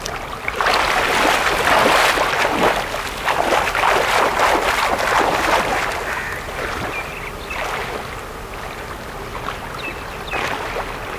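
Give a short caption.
Seawater splashing and lapping around a swimmer.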